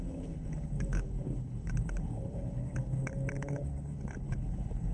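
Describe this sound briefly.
Subaru BRZ's 2.0-litre flat-four engine heard from inside the cabin, revving up and dropping back again and again as the car is driven hard, accelerating and lifting between corners.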